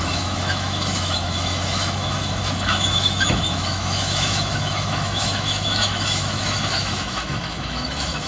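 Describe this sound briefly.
Shantui crawler bulldozer's diesel engine running under load, with squeaks and clanks from its steel tracks and occasional sharp knocks.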